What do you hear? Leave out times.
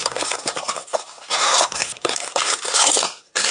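Trading card pack wrappers being torn open and crinkled by hand, in about five bursts separated by short pauses.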